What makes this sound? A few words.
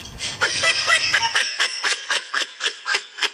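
laughter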